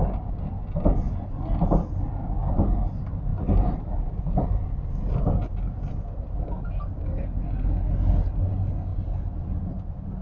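Road noise inside a moving car: a steady low rumble of tyres and engine, with many brief knocks scattered through it.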